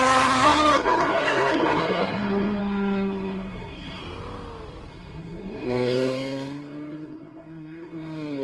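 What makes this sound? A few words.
supercar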